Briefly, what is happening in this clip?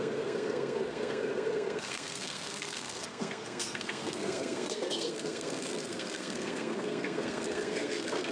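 Food sizzling and frying in a wok while it is stirred with a metal ladle, with many short clinks of metal on metal.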